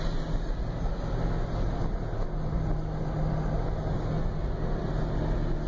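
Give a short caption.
Steady engine and road noise heard from inside the cabin of a moving car.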